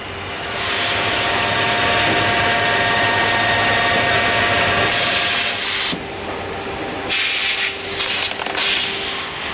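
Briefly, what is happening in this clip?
Factory-floor machinery running steadily with a constant hum, broken several times by short, loud bursts of hissing.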